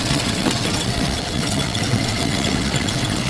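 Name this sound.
car engine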